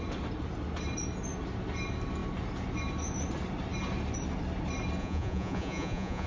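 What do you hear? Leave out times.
Illinois Central GP11 diesel locomotive reversing slowly with its caboose.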